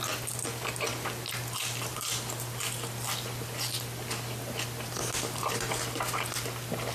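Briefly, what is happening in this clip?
Close-up chewing of crunchy shredded green papaya salad: irregular crunches, wet mouth clicks and smacks, with a steady low hum underneath.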